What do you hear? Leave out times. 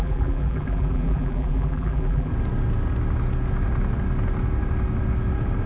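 Airbus A350-900's Rolls-Royce Trent XWB engines at takeoff thrust, heard inside the cabin: a loud, steady roar with several steady whining tones over a low rumble from the wheels on the runway.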